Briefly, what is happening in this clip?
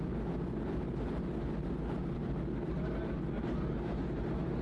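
Steam locomotive at close range: a steady rush of steam noise over a low rumble.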